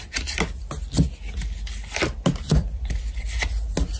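Tarot cards being dealt and placed on a table, a series of soft, irregular taps and slides, the loudest just under three seconds in.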